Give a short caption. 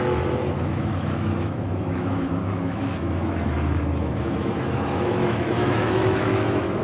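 A line of NASCAR Cup Series stock cars passing one after another at part throttle behind the pace car, their V8 engines droning.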